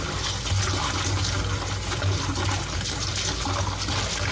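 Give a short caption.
Hands scrunching and rubbing salted water spinach stems in a plastic bowl, an irregular run of rustling, crackling strokes.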